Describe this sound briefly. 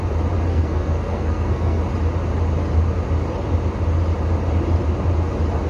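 Vehicle engine idling steadily: a constant low drone with a rushing noise over it.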